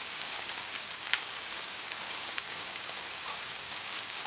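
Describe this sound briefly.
A steady, even hiss like falling rain, with a couple of faint clicks.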